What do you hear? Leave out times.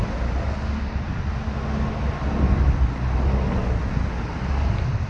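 Steady city traffic noise from vehicle engines and tyres on an avenue, mixed with a low wind rumble on the microphone of a moving bicycle.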